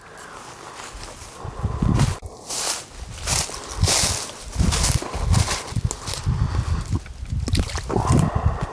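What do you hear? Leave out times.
Footsteps crunching through dry leaves and brush.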